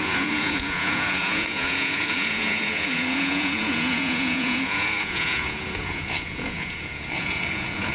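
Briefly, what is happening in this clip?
Motocross race start heard from the rider's helmet.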